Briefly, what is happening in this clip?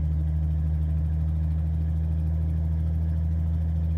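1982 Ford F150 pickup's engine heard from inside the cab while driving.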